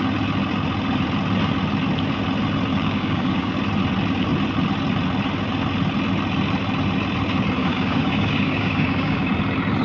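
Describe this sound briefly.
Diesel engines of a Sonalika tractor stuck in mud and a JCB 3DX backhoe loader pushing it, both working under load.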